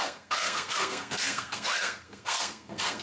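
A cake knife scraping and spreading thick acrylic paint across a stretched canvas in repeated rasping strokes, about two a second.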